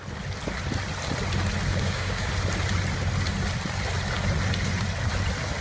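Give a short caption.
Water lapping and splashing around a wooden rowing skiff under oars.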